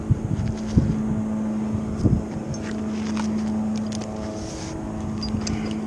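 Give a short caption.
Scattered clicks and light knocks of climbing hardware, rope and gloved hands against a tree trunk, over a steady low hum.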